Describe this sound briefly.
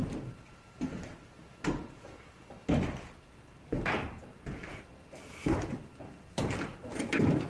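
Footsteps on a wooden subfloor.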